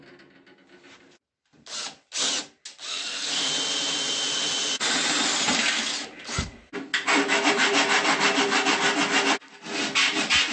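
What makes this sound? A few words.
power tool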